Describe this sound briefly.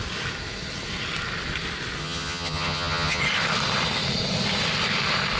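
Pasta with sauce sizzling in a hot pan while being stirred.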